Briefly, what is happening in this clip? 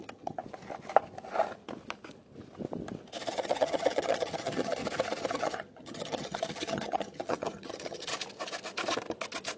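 Coarse sandpaper, rolled into a tube, rubbing back and forth along the rough edge of a cured fibreglass fairing. The scraping comes in runs of quick strokes broken by short pauses.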